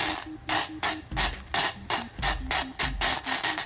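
Metal saucepan scraping on a gas stove's iron grate as it is swirled around, a run of rasping strokes about three a second.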